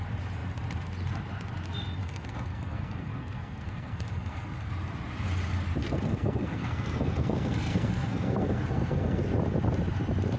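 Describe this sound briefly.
Engine of a small three-wheeled auto-rickshaw (tuk-tuk) running steadily while riding, a low hum under rushing noise from wind and the road that swells and fades a few times.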